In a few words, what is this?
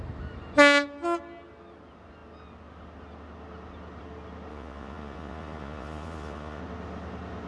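train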